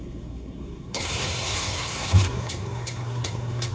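Tormach slant-bed lathe's belt-driven tool turret indexing in a tool change. Its motor starts suddenly about a second in and runs loudly, spinning the pulley to rotate the turret forward. A low hum joins about halfway through, and several sharp clicks come near the end.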